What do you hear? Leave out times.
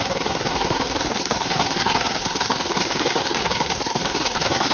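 Stick (shielded metal arc) welding on a steel frame: the arc crackles and sputters steadily as the electrode burns.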